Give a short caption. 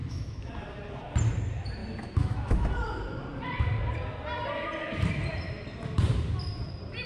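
Volleyball being hit and bouncing on a wooden gym floor: repeated sharp thumps at irregular intervals, echoing in a large hall, over the chatter of players.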